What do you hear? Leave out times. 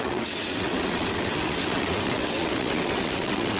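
Freight cars rolling past on the track, a loud, steady rumble of steel wheels on rails with a clickety-clack.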